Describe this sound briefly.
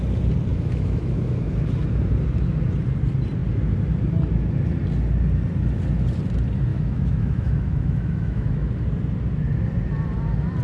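Steady low rumbling background noise.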